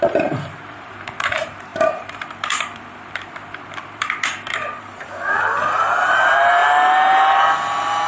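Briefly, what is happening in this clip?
A few handling clicks and knocks.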